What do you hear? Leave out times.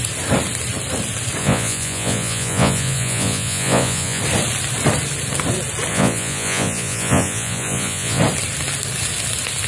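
Whole fish sizzling faintly on a wire grill over charcoal.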